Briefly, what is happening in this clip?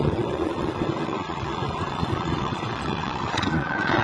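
Motorcycle engine running steadily while riding.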